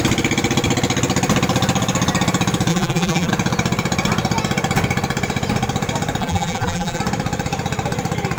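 Small motor of a wooden timber boat putting past at speed, a fast, even pulsing beat that fades slightly as the boat pulls away about halfway through.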